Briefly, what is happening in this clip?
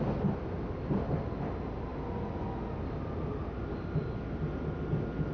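MBTA Blue Line Type 4 subway car running on the track.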